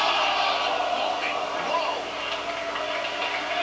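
Wrestling broadcast audio heard through a television speaker: a steady arena crowd hubbub with indistinct voices.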